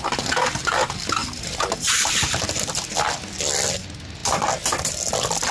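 Beyblade spinning tops launched into a plastic Hypersphere stadium, spinning and clattering against each other and the plastic walls with many irregular clicks and knocks. Several louder short bursts come over the clatter.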